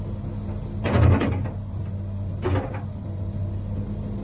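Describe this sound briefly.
Komatsu PC220-8 hydraulic excavator's diesel engine running steadily as the arm and bucket are worked. About ten short, sharp bursts of hydraulic and mechanical noise sound over it, one at each movement.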